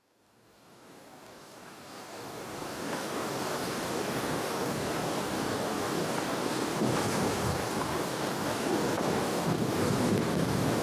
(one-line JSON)
{"title": "Savanna Army Depot + Wildlife Refuge - Wind in trees on bluff overlooking the Mississippi River at the former Savanna Army Depot", "date": "2013-03-13 13:15:00", "description": "Recorded at the Black Oak Dune Overlook at the Savanna Army Depot (former) which is being slowly converted into a wildlife refuge. A large, unknown number of unexploded ordnance (artillery shells and grenades mostly from WWI) remain buried in the ground here. Last bits of ice flowed down river, the sound of water lapping at the frozen shore can be heard beneath the gusts and noisy pines.", "latitude": "42.19", "longitude": "-90.30", "altitude": "193", "timezone": "America/Chicago"}